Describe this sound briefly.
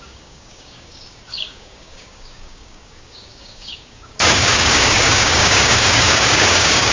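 A faint, quiet outdoor bed with a few short, high chirps.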